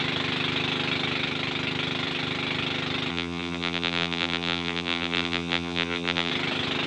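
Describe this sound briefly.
Engine of a wooden motorboat running steadily at cruising speed, with the rush of water along the hull.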